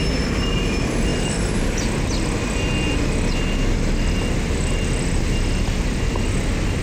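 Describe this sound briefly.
Steady low rumble of distant road traffic.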